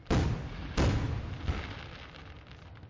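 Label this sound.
fireworks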